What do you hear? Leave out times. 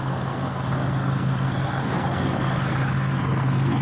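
Engine-driven corn sheller running steadily, its engine humming under the clatter of the threshing drum and blowers, with shelled kernels rattling out into basins.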